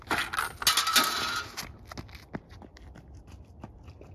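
A loud clatter of clinking and scraping at a metal patio table lasts about a second and a half near the start. A run of light footsteps on pavement follows.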